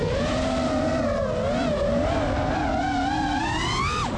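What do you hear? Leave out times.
GEPRC Mark 5 FPV quadcopter's brushless motors whining, the pitch rising and falling with the throttle.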